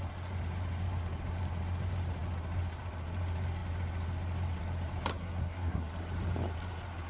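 Boat's engine ticking over at low revs, a steady low rumble that picks up slightly about half a second in as the boat is eased slowly into a berth.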